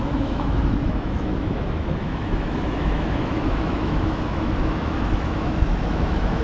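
Steady city street background noise, mostly a low rumble such as traffic, without any distinct single event.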